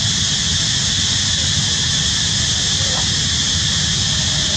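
Steady outdoor background noise: an even high hiss over a low rumble, with a few faint short tones.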